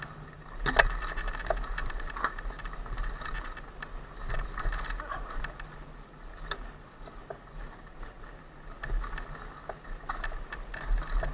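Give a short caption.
Cube Stereo Hybrid 160 electric mountain bike ridden fast along a dirt singletrack: an uneven rumble and rattle of tyres and frame on the trail.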